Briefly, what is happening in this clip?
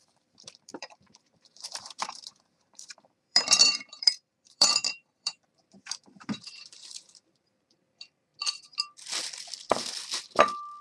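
Plastic bag rustling and crinkling in irregular bursts while things are cleared off a table, mixed with clinks and knocks of dishes and bottles.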